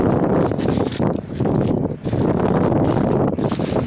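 Loud, gusting wind buffeting the microphone, easing briefly about halfway through, over the running of a six-wheeled all-terrain vehicle being pulled out of broken lake ice.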